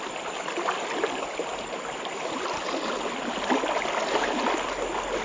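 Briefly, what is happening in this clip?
River current rushing steadily over a shallow, choppy riffle, an even flowing-water noise with no let-up.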